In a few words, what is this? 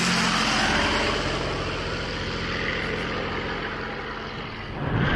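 car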